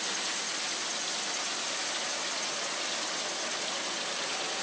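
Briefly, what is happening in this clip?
Combine harvesters running steadily while cutting rapeseed: a dense, continuous din of engine and threshing machinery.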